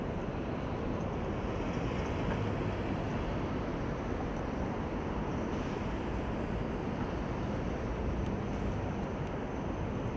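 Steady city traffic noise, a continuous low rumble of passing vehicles on a downtown street.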